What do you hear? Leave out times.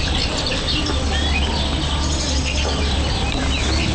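Outdoor ambience with small birds chirping throughout in many short high calls.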